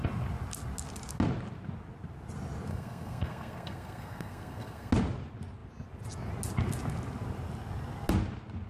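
Aerial fireworks shells bursting in the sky, about six sharp booms one to two seconds apart, each trailing off briefly. The loudest come about one and a half, five and eight and a half seconds in.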